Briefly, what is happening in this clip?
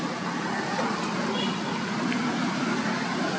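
Steady road traffic noise from passing vehicles.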